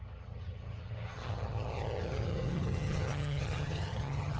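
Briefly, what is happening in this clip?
Van's RV-7 single-engine propeller plane flying low past.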